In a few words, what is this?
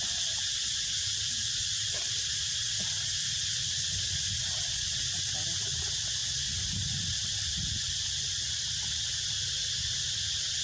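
insect chorus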